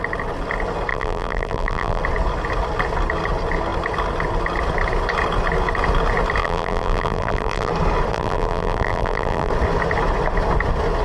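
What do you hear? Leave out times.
Bicycle rolling along a paved path, picked up by a camera on the handlebars.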